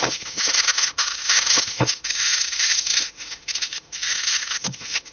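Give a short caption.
Toothbrush bristles scrubbing a rusty steel wrench in a wet, foamy solution, in runs of quick back-and-forth strokes with short pauses between them. A few light knocks stand out here and there.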